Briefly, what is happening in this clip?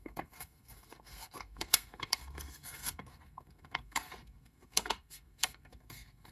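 Square sheet of origami paper being handled and folded by hand: irregular crisp rustles, crinkles and small clicks as the paper is bent and a corner is tucked inward along a crease.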